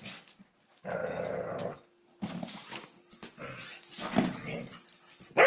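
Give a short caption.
A dog growling and barking in playful, excited bouts at a lampshade, five outbursts with short pauses between them.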